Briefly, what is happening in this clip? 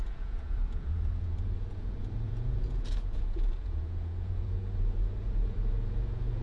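Volvo S60R's turbocharged five-cylinder engine heard from inside the cabin, pulling with its pitch climbing steadily.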